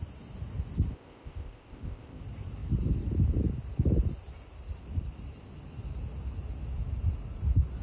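Steady high-pitched chorus of insects chirring, with irregular low rumbles of wind buffeting the microphone.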